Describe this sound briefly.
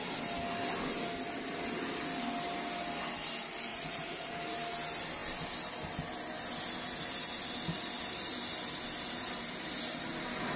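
Vacuum cleaner running steadily, sucking the air out of a mattress storage bag through its suction valve to compress a spring mattress.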